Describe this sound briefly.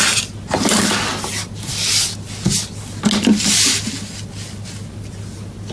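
Cardstock and craft supplies being handled on a desk.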